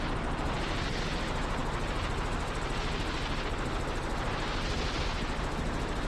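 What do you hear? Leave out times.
Robinson R44 Raven II helicopter in cruise flight, heard from inside the cabin.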